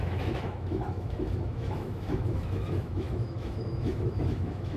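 Interior of a Duewag GT8 articulated tram running along the track: a steady low rumble of wheels on rails with frequent rattles and knocks from the car. A faint, thin high squeal comes in briefly about three and a half seconds in.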